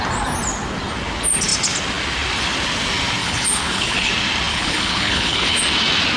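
Steady outdoor background noise with a few short, high bird chirps scattered through.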